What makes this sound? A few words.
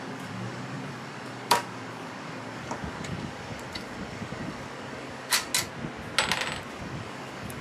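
power drill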